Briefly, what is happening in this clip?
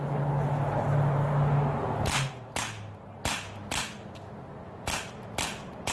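BB gun fired repeatedly at a shaken-up Coke can: about seventeen sharp shots at uneven spacing, some in quick pairs.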